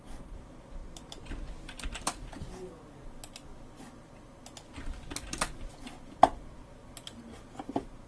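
Computer keyboard keystrokes and mouse clicks, irregular and spaced out, with one sharper click about six and a half seconds in.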